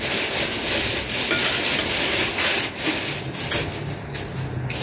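Table noises of people eating: a steady rustling and scraping, with a few light clicks of utensils against plates.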